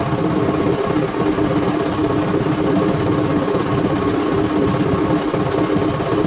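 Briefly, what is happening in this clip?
CNY E900 computerized embroidery machine stitching out a test design, its needle running steadily at a fast even pace while the hoop carriage shifts the frame.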